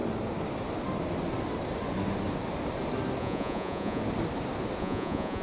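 Ocean surf breaking and washing over the sand in the shallows, a steady rushing noise.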